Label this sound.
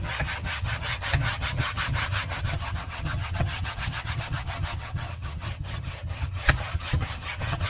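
steam cleaner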